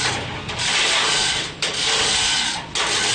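Chain hoist hauled by hand, its chain rattling through the hoist in four pulls of about a second each, with short pauses between them.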